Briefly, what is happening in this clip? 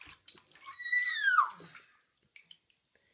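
A baby in a bath making about four drawn-out high squeals, each sliding down in pitch, with pauses between them. Light bath-water sounds are under them.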